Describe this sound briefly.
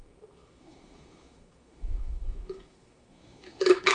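A low thump.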